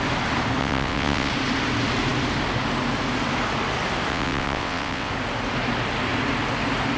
Dabaisha Diving Area, Lüdao Township - At the beach
At the beach, sound of the waves
Zoom H2n MS +XY
30 October 2014, 14:52